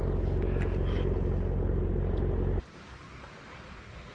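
Steady low engine hum that cuts off abruptly about three seconds in, leaving only faint outdoor background noise.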